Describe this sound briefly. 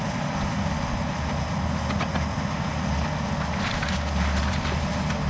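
Yanmar VIO50 mini excavator's diesel engine running steadily under working load, with sharp cracks and snaps of branches breaking as the machine pushes through brush and a small tree.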